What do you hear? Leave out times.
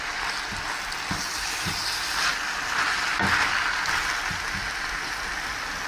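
Spinach, rice and spring onion sautéing in oil in a frying pan with a steady sizzle, turned over with a wooden spatula. The spatula knocks against the pan now and then.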